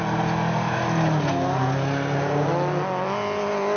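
Lancia Delta 16v's turbocharged four-cylinder engine working hard on a dirt track, its pitch dropping and climbing again as the driver lifts off and gets back on the throttle.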